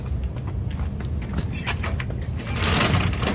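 Light clatter and rustling of equipment being handled in a fire engine's side compartment, a few short clicks, with a fuller scrape and rustle about two and a half seconds in. A low steady rumble runs underneath.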